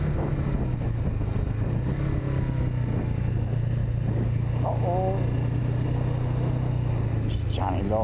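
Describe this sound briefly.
Suzuki GS500E parallel-twin engine running while the bike is ridden, heard with wind noise rushing over the microphone.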